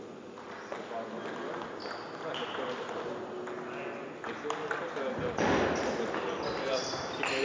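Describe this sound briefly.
A table tennis ball being struck by rubber-faced rackets and bouncing on the table during rallies: a string of sharp clicks and pings. It plays in a large sports hall with people talking in the background.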